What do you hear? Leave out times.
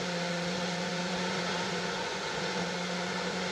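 Interior noise of a car cruising: a steady engine drone holding a nearly constant pitch over road and wind noise.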